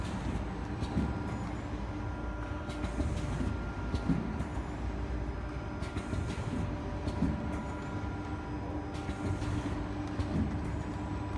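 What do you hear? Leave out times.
Coffee capsule filling and sealing machine running.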